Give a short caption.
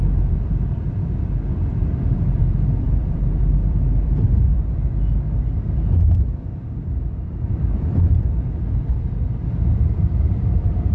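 Steady low rumble of a Tata Tiago hatchback driving, heard from inside the cabin: its engine and road noise.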